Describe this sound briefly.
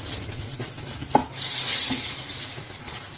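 Butter melting with a little oil in a hot pan, faintly sizzling and crackling, with a few small scattered pops.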